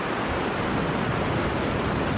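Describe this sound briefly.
High-running river rushing over rapids: a steady loud wash of whitewater.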